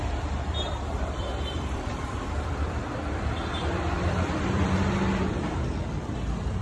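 Road traffic noise: a steady low rumble of passing vehicle engines and tyres, a little louder about four and a half seconds in.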